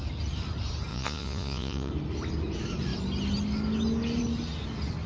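A single crisp click about a second in as a 7-iron strikes a golf ball for a low bump-and-run chip off a tight lie. Behind it is a low steady outdoor rumble, a low drone that swells and fades in the middle, and faint bird chirps.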